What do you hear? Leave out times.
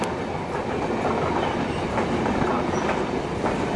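Indian Railways express train passing close by at speed: a steady loud rush of coach wheels on the rails, with many sharp clicks as they clatter over the rail joints.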